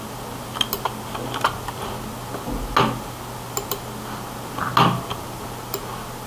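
Computer keyboard and mouse clicks: about eight short, irregular clicks, the two loudest about two and a half and four and a half seconds in.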